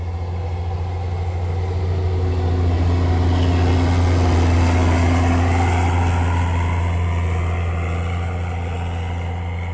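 Snowcat (snow groomer) engine running as it passes close by: a steady low drone that swells to its loudest around the middle, then fades as it moves off.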